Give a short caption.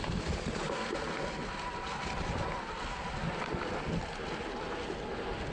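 Electric mountain bike riding a dirt trail.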